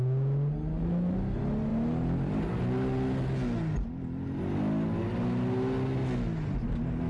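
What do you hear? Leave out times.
Turbocharged Toyota 2JZ straight-six in a Volvo 240 wagon, heard from inside the cabin, pulling hard under acceleration with its pitch climbing.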